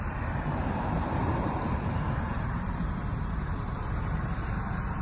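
Steady low rumble with an even hiss over it, heard inside a Dodge car's cabin.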